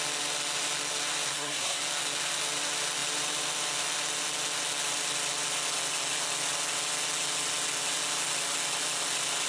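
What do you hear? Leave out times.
Steady multi-tone whine and hum of a MikroKopter Koax-Quadro X8's eight electric motors and propellers, heard from on board the multicopter in flight.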